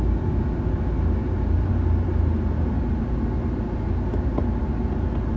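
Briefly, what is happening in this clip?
Mahindra Scorpio's engine idling, heard from inside the cabin as a steady low drone.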